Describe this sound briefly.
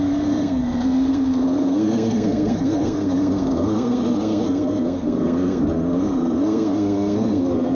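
Dirt bike engine running while the bike rides a rough trail.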